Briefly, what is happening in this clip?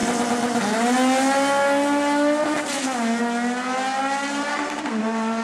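Drag-racing cars launching side by side and accelerating down the strip. The loudest engine's pitch climbs steadily through each gear and drops at each upshift.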